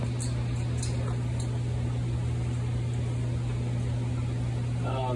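Steady low machine hum at an even level, with a few faint ticks in the first two seconds and a brief mumbled voice about five seconds in.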